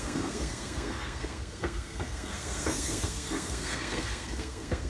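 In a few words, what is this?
train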